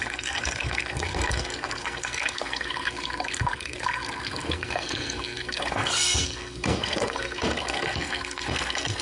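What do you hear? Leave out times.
Freshly pressed pear juice running and dripping from a bottle-jack fruit press into its collecting tray: a steady trickle broken by irregular drips and splashes.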